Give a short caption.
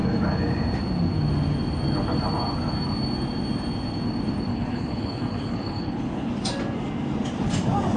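Outdoor street ambience: a steady low rumble of vehicle traffic with voices in the background.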